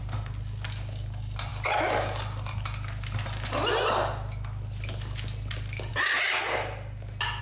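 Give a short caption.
Steel feeding pans clattering and seed rattling as parrots feed, broken by several short, loud animal calls.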